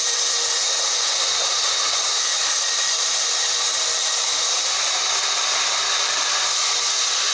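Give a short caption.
Vertical band saw in a sawmill running steadily as its blade rips lengthwise through a log, making a constant high hiss.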